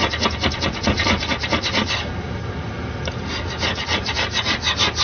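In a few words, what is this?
scraper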